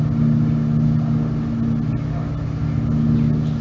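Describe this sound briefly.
Steady low mechanical hum, like a motor running, that swells and fades several times.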